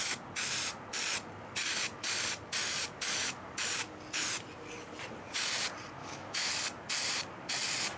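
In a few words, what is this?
spray paint can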